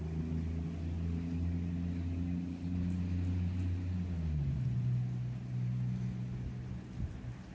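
A motor vehicle's engine running with a steady low hum, its note changing about four and a half seconds in.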